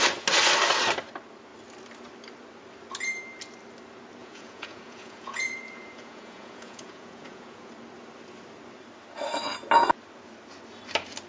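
Kitchen handling sounds on a stone countertop. A paper bag rustles early on, then come two sharp taps with a brief ring a couple of seconds apart as a wooden cutting board and a loaf of bread are set down and handled. Near the end there is another short rustle ending in a knock, and a last light tap.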